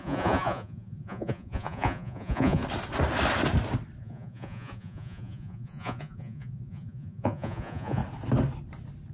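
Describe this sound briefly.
Stiff paper gift bag rustling and crinkling in irregular bursts as hands open it and lift a box out, with scattered small clicks of handling.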